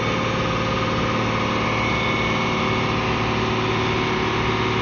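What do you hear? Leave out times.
Heavy diesel engine running steadily at idle, with a thin steady high whine over the low drone.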